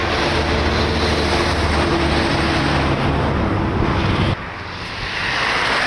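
Road traffic passing: a heavy truck's engine running with the rush of tyres and cars going by. It cuts off abruptly after about four and a half seconds, leaving quieter street noise with a softer rush of a passing vehicle swelling near the end.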